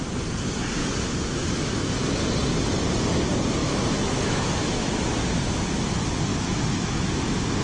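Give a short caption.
Surf breaking and washing up a sand beach, with strong wind buffeting the microphone; the rush rises and falls slowly with the sets of waves.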